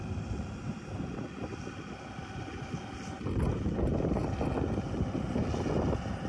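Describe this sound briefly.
Farm tractor's diesel engine running steadily while its hydraulics raise a tipping trailer to dump a load of manure.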